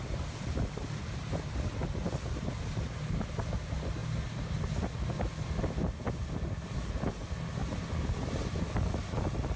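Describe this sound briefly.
Wind buffeting the microphone over the steady drone of a motorboat's engine and the rush of its churning wake while it tows a rider at speed.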